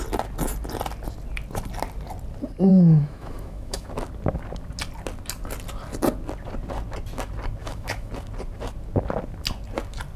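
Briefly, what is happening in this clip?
Close-up crunching bites and wet chewing of crispy fried chicken coated in kimchi sauce.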